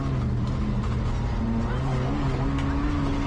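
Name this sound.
car engine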